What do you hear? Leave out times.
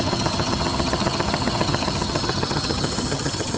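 Stuart 10V single-cylinder steam engine running steadily at speed, a rapid even beat of exhaust and working parts under a high hiss.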